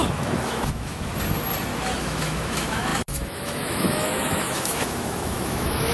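A woman's short gasp, then steady city street traffic noise from passing cars. The sound drops out for an instant a little past three seconds in.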